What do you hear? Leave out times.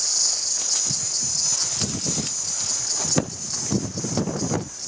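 A steady, high-pitched chorus of insects trilling.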